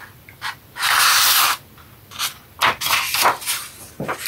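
A page of a hardcover picture book being turned by hand: a soft sliding swish lasting under a second, then several light paper rustles and clicks as the page lifts and flips over.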